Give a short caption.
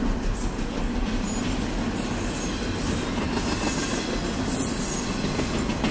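Double-stack intermodal well cars of a CSX freight train rolling past close by: a steady, low rumble of steel wheels on rail.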